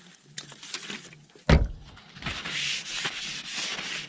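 A single sharp knock, then a paper towel rubbing back and forth over the truck's roof, wiping it down with alcohol to clear oil and grease.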